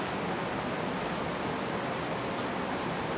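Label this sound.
noise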